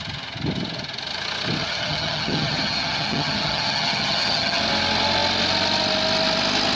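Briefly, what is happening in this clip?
Massey Ferguson 385 tractor's diesel engine running as the front blade pushes soil, its pitch rising and falling with the load.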